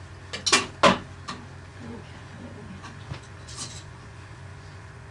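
Two short, sharp noises about half a second in, then a few faint clicks and a brief soft hiss over a steady low hum.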